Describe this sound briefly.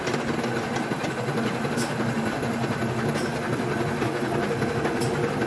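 Rim-rolling machine with heavy iron rollers and gearbox running steadily, a continuous mechanical clatter and hum with a few faint clinks.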